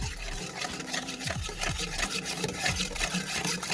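Sugar caramelizing in an aluminium pot, fizzing and bubbling, as a metal spoon stirs and scrapes across the pot.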